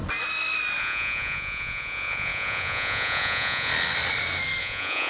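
Battery-powered circular saw with a freshly fitted blade cutting through timber: a steady high motor whine whose pitch sags slowly under load, lifts briefly as the blade comes free, then stops sharply about five seconds in. The battery is down to its last bar.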